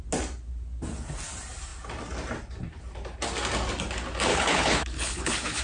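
Handling noise and rustling as things are cleared off a wooden table, then a trigger spray bottle spritzing cleaner onto the tabletop in a few quick sprays about four and a half seconds in, with a cloth wiping.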